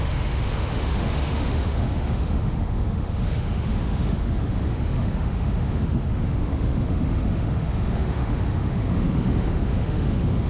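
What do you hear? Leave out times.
A car driving through town, heard from inside the car.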